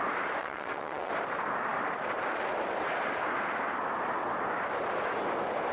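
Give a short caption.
Wind rushing over the microphone of a camera on a tandem paraglider in flight, a steady rush of airflow.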